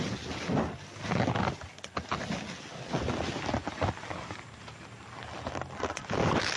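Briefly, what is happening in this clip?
Handling noise from a phone rubbing against denim clothing as it is carried.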